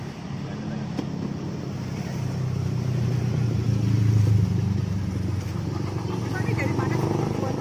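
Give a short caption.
A motor vehicle engine passing close by.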